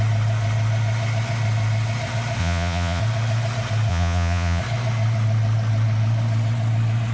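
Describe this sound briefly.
1965 Ford Mustang fastback restomod's engine idling steadily, still warming up after a cold start.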